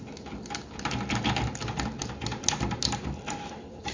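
Sharp knife cutting honeycomb loose along the edge of a wooden foundationless frame: a fast, irregular run of small clicks and crackles as the blade works through the wax.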